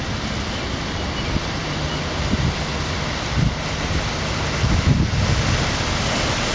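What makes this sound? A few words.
wind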